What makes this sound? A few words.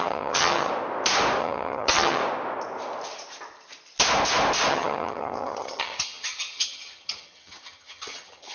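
pistol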